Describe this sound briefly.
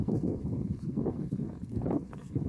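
Irregular soft thuds and knocks.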